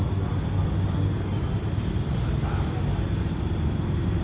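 Night insects chirring in one steady high-pitched band over a continuous low rumble.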